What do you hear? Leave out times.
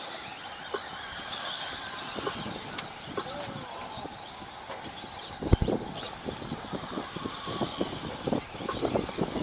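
Electric RC stadium trucks racing on a dirt track: high motor whines rising and falling as they speed past, over a steady rushing noise, with a few sharp knocks.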